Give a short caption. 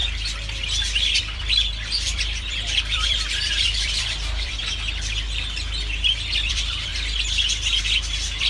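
A flock of budgerigars chattering and chirping continuously: a dense, unbroken warble of short, high chirps from many birds at once.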